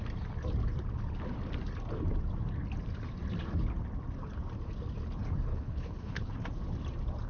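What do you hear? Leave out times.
Water sloshing and lapping against the hull of a small fishing boat over a low steady rumble, with a few faint clicks.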